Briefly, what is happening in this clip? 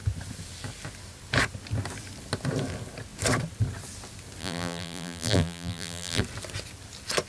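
Hands mixing a thick lilac slime into a crumbly clay muffin, making crunching and sticky popping clicks at irregular intervals.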